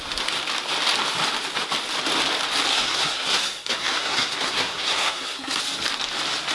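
Loose wood chips pouring out of a bag and spreading over a coop floor: a steady, rain-like rustling hiss with a brief dip about three and a half seconds in.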